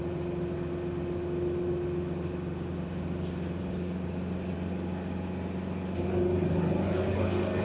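1971 Chevrolet Nova SS's 350 V8 engine and exhaust running as the car drives along, with tyre and road noise. It gets louder about six seconds in as the car picks up speed.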